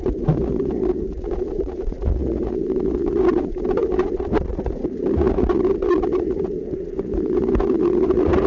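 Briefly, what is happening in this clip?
Muffled underwater noise picked up by a submerged camera: a steady low hum, with scattered knocks and clicks throughout.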